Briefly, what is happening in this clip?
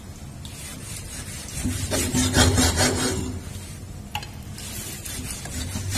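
Cleaver slicing through pork belly onto a wooden chopping block, in two bouts of quick strokes with a short pause between them.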